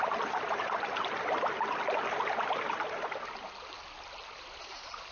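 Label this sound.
river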